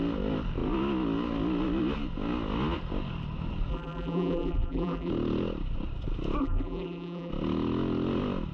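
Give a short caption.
Yamaha dirt bike engine revving up and down with the throttle as it is ridden hard off-road, with frequent knocks and clatter from the bike over rough ground.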